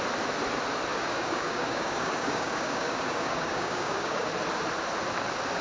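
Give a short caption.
Waterfall pouring off a rock ledge into a pool, a steady rush of falling water that slowly grows fainter.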